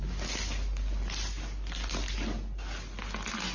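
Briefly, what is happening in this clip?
Hands squeezing and kneading a large blue-and-white cloud slime, giving irregular crackling, crinkling squishes with each press and pull.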